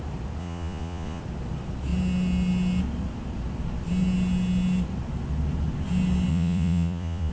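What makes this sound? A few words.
mobile phone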